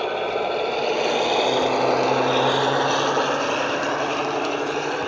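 Sound decoder in a Dapol model Class 52 Western diesel-hydraulic locomotive playing the SWD engine sound through its EM1 speaker as the loco passes. It is a steady low engine hum that grows louder and then eases off.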